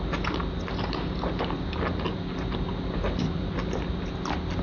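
Close-miked ASMR mukbang chewing of seafood, played back: irregular sharp clicks and crackles of mouth and food over a faint steady hum.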